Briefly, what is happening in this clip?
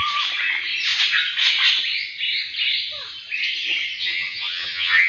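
Many small birds calling at once: a dense, continuous chatter of high squawks and rapid chirps, overlapping one another.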